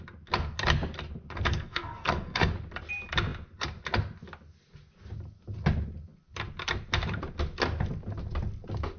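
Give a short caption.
Tofaş four-speed gearbox being shifted through its gears by hand on the bench, the gear lever and selector mechanism clunking and clicking as gears engage.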